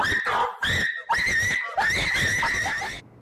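High-pitched screaming: four shrill shrieks that each slide up at the start, the last one held longest, then a short sharp click near the end.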